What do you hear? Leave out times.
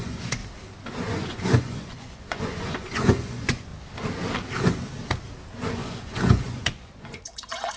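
Wet red clay slurry scooped and slapped into a cloth-lined bucket, a run of irregular wet squelches.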